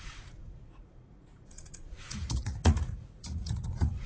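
Typing on a computer keyboard: a short lull, then irregular clusters of keystrokes from about one and a half seconds in.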